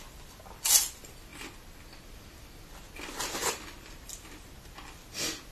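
Crisps crunching as they are bitten and chewed, with the plastic crisp packet crinkling as it is handled: a few short, sharp crackles, the longest about three seconds in.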